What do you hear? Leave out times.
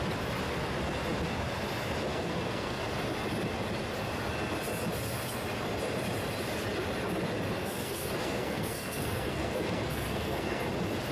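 Intermodal freight train of trailer flatcars and double-stack container cars rolling past close by: a steady, loud rolling noise of steel wheels on rail, with scattered clicks and a faint thin high tone from the wheels.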